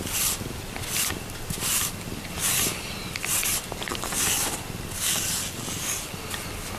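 Brush strokes through a cat's fur: a soft swish repeating about once every 0.8 seconds as it grooms the coat. A few small clicks come midway.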